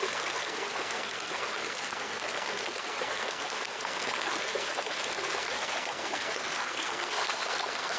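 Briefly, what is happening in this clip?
Frogs calling at night in rapid, repeated chirps.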